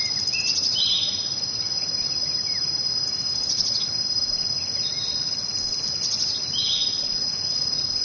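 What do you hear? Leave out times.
Crickets or other insects trilling steadily at a high pitch.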